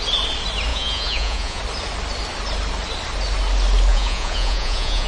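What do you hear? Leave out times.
Birds chirping now and then over a steady background hiss.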